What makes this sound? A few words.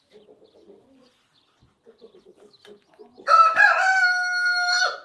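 rooster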